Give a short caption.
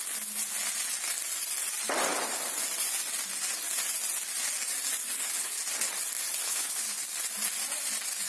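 Hand-held Diwali sparklers burning with a steady crackling fizz.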